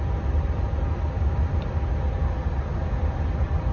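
Steady flight-deck ambient noise of an airliner on the ground: air-conditioning and equipment-cooling airflow with a strong low rumble and a faint steady tone. One faint click about one and a half seconds in.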